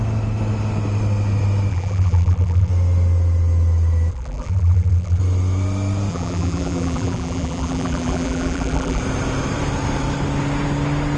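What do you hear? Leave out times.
Yamaha Fazer motorcycle engine running at speed under heavy wind and road noise.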